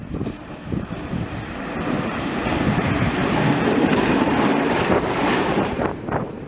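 A ČD class 750 diesel-electric locomotive approaches and passes close by. The running of its V12 diesel engine builds to its loudest as the locomotive draws alongside, with wheels clattering on the rails. The sound drops away near the end as it goes past.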